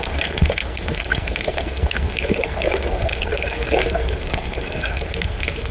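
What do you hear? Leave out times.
Underwater ambience: a steady low water rumble with irregular gurgles and many scattered faint clicks and crackles.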